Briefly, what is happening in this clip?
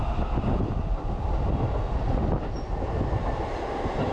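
Electric commuter train running at speed, heard from inside the passenger car: a steady rumble of wheels on rail, with faint high whining tones that fade and come back.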